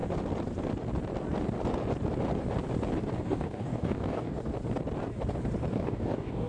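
Wind rushing over the microphone together with the steady low rumble of a bus driving along the road.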